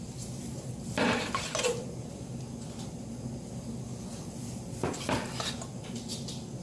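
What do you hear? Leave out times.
A long slicing knife tapping and clicking against a plastic cutting board as a smoked brisket is sliced: a dozen or so short, sharp knocks at uneven intervals.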